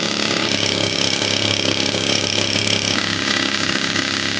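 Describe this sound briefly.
Pneumatic air chisel (air hammer) hammering continuously on a steel upper control arm to knock the parts loose.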